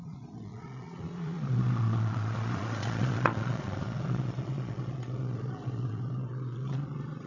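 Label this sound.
vehicle engine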